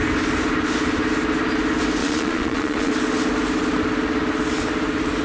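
Steady hum with a fast flutter from an electric locomotive standing with its machinery running.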